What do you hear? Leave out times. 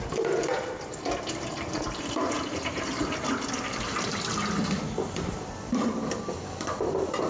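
Water poured from a plastic measuring jug into a metal steamer pot, splashing and gurgling as the pot fills, with a few sharp knocks along the way.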